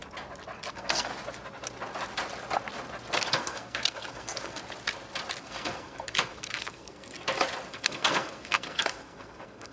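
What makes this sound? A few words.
dog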